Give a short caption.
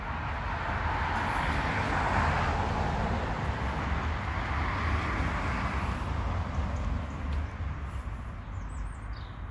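Traffic noise.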